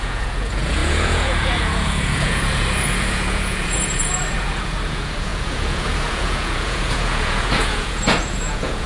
西屯市場, Xitun Dist., Taichung City - Traditional market
Traditional market, Walking in the traditional market area, Binaural recordings, Sony PCM D100+ Soundman OKM II